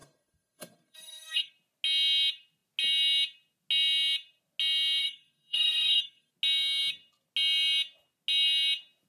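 Piezo buzzer of a homemade fire alarm panel sounding a pulsing alarm: a very loud, high-pitched beep repeating a little over once a second, in march-time fashion. A few clicks of the panel's switch being handled come just before the beeping starts.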